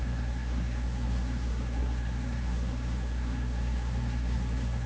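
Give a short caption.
A steady low hum with two faint high tones and an even hiss, unchanging throughout: equipment or room noise, with no beat or voice.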